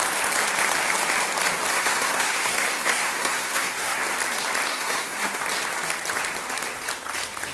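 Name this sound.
applause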